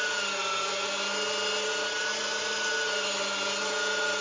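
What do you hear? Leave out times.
Electric meat grinder running while it grinds raw meat into mince: a steady motor whine that wavers slightly in pitch as the meat feeds through.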